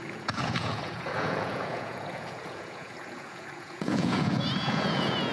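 Aerial firework shells bursting: two sharp bangs about half a second in, then a louder burst about three and a half seconds in, followed by crackling. A high wavering whistle comes in near the end.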